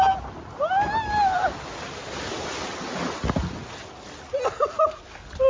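A man yelling on a water slide: a long held cry at the start and a second cry that rises and falls about half a second in, over rushing, splashing water as his inner tube slides down. A few short laughs follow, and the sound cuts off suddenly near the end.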